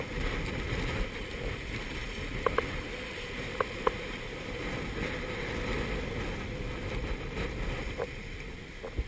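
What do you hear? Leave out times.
Force 7 gale wind and breaking seas rushing around a small sailboat's stern as it runs downwind, with a few sharp ticks scattered through.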